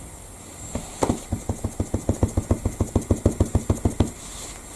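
Fast, even tapping of a clear acrylic stamp block against an ink pad as the stamp is inked, about eight taps a second for roughly three seconds, starting about a second in.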